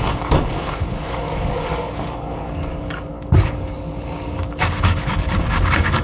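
Serrated steak knife sawing through a whole onion on a plate, with a few sharp knocks as the cut goes on.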